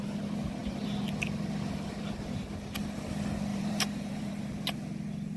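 A steady low hum, with three short sharp clicks about a second apart in the second half.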